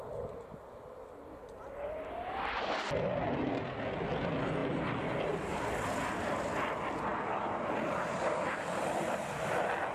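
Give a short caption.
Dassault Mirage 2000 fighter jets flying a display, their jet engines loud and rumbling overhead.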